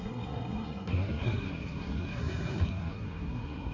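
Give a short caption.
Kaohsiung light rail tram approaching on its track, with a steady high whine and a few short beeps over a low rumble.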